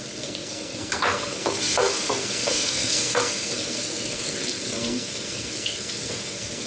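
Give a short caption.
Garlic, ginger, chili and shiitake mushroom sizzling in hot oil in a nonstick wok while a wooden spatula stirs them. A few sharp knocks and scrapes of the spatula come through the steady sizzle.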